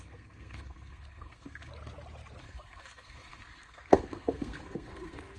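Shallow stream trickling over stones. About four seconds in comes one sharp knock, followed by a few smaller clicks.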